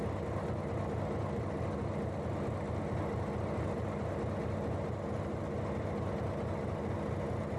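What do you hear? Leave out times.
Diesel switcher locomotive engine idling steadily with an even low pulse.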